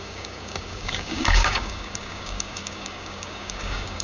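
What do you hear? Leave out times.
Scattered light clicks and taps as a cat plays with a cord teaser toy on a desk.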